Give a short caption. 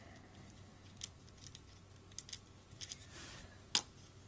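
Scattered small clicks and taps of small kit parts and a tool being handled while a lock nut is fitted onto a screw.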